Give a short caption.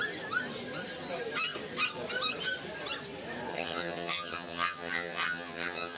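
Puppies giving many short, high-pitched cries over the chatter of a crowd.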